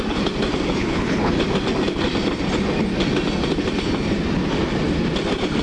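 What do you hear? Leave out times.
Freight cars rolling past close by: a steady rumble of steel wheels on the rails, with occasional clicks as the wheels pass over rail joints.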